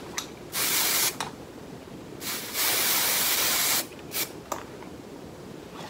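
Aerosol can of Windblown 05 dry finishing spray sprayed onto curled hair in two hissing bursts: a short one about half a second in and a longer one of about a second and a half near the middle. A few faint clicks follow.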